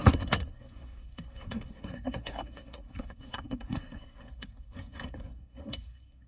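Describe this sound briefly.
Irregular plastic clicks, knocks and rattles of gloved hands unplugging wiring connectors and pulling the transmission control computer out from behind the dashboard.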